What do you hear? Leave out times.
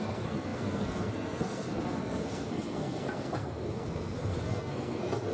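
Container wagons of a long freight train rolling past close by, a steady loud rumble of wheels on rail.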